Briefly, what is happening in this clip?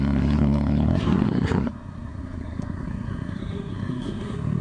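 Wind and engine noise on a moving motorcycle.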